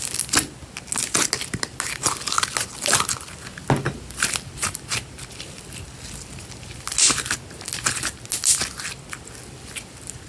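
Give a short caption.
Glossy slime being worked by hand with mixed-in add-ins.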